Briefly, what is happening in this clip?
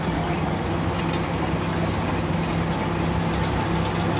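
Interior of a Volvo Eclipse Urban single-deck bus: the diesel engine running with a steady low hum.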